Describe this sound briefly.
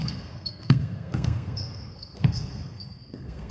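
Basketballs bouncing on a wooden court at irregular intervals, about seven bounces, with short high sneaker squeaks on the floor, echoing in a large sports hall.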